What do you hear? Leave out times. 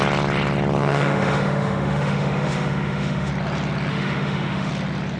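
Single-engine propeller aircraft: a trainer's engine fading as it flies past.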